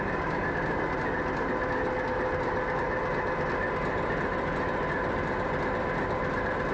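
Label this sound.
diesel engine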